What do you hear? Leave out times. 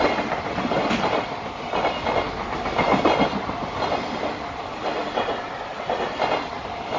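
A long freight train of container flatcars passing close by, its wheels beating out a continuous clickety-clack over the rail joints.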